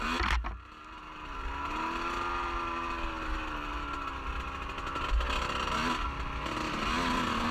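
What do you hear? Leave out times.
Off-road vehicle engine running under way, its pitch rising and falling again and again as the throttle is worked.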